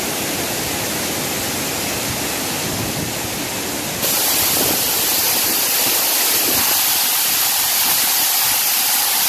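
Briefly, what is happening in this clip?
Waterfall pouring onto rocks: a loud, steady rush of falling and splashing water. Its tone shifts abruptly several times.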